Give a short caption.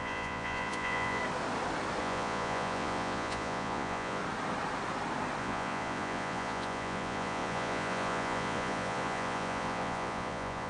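Railroad crossing warning bell starting to ring as the signals activate and the gates lower.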